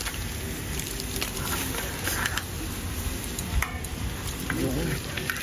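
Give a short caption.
Foil-wrapped fish sizzling and crackling over a charcoal grill, with tongs clicking and scraping against the foil and grate a few times. The popping is taken as the sign that the fish is cooking.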